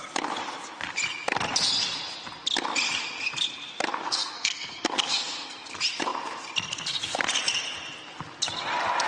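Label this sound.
tennis ball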